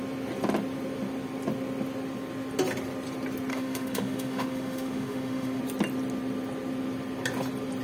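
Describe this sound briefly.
A ladle scoops wet stewed chicken and peanuts from a steel pot onto a ceramic plate, with squishy, liquid sounds and a few sharp clinks and knocks of the ladle on the pot and plate. A steady low hum runs underneath.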